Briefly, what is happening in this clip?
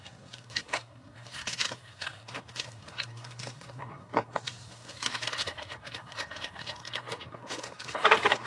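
Scattered metallic clinks and chain rattles from a shop engine hoist as it swings and lowers an engine and transmission on its chain.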